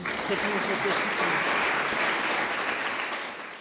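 Audience applauding, with a voice and a laugh over the clapping in the first second; the applause tapers off near the end.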